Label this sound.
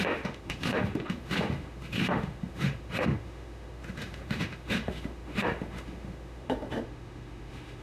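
knife chopping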